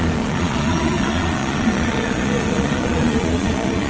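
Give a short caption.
Full hydraulic CNC panbrake folder running a fold: its hydraulic power pack hums steadily as the bending beam lifts a steel sheet.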